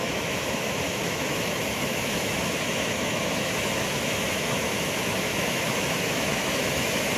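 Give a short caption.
Two Bugano/Zink category F3 firework fountains, Metal Pink and Magic Light, burning side by side: a steady rushing hiss of spark jets that grows gradually louder.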